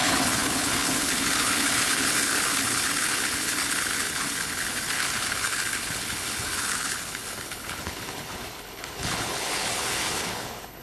heinerscheid, cornelyshaff, brewery - heinerscheid, cornelyshaff, brewery, filling in the malt
Now we follow the process of brewing beer acoustically - starting with the sound of malt that is filled in a grinder.
Heinerscheid, Cornelyshaff, Brauerei, Malzfüllung
Jetzt verfolgen wir den akustischen Prozess des Bierbrauens, angefangen mit dem Geräusch, das entsteht, wenn Malz in die Schrotmühle gefüllt wird.
Heinerscheid, brasserie, remplissage du malt
Nous suivons maintenant acoustiquement le processus de brassage de la bière – en commençant par le son d’un moulin se remplissant de malt.